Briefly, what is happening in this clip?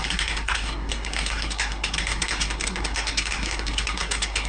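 Fast typing on an Akko 3108 V2 Silent mechanical keyboard with Cherry MX Brown switches, PBT keycaps, a steel plate and lubed stabilisers, with foam stuffed inside the case: a quick run of keystrokes, dampened rather than clacky.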